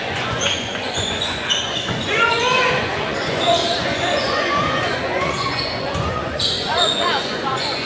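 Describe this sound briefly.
A basketball bouncing on a hardwood gym floor during game play: a run of sharp strikes, with players' and spectators' voices and shouts throughout.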